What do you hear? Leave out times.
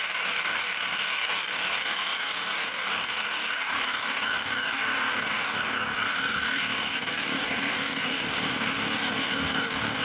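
Triumph Speed Triple 955i's fuel-injected inline three-cylinder engine idling steadily through a carbon-fibre slip-on silencer. This is its first run after a split idle air control valve vacuum hose was repaired.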